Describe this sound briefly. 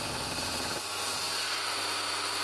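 Milling machine spindle running with a steady whine while a gear cutter cuts the teeth of a 100-tooth gear blank indexed on a dividing head.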